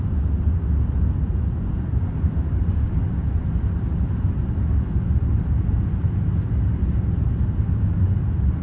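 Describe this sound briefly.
TGV high-speed train running steadily, heard from inside the passenger coach: an even low rumble of wheels on rail with a faint whine that comes and goes.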